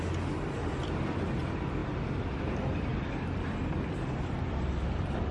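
Steady low rumble with an even hiss of background noise, unchanging throughout.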